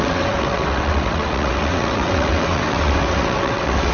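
Steady low hum and hiss of room background noise with a faint, even whine, like a running household appliance or fan; no distinct events.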